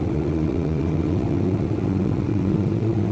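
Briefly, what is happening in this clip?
Cummins ISBe inline-six diesel of a rear-engined Materfer BU1115LE city bus, heard from inside the passenger cabin while under way; the engine note rises and falls several times as the bus drives.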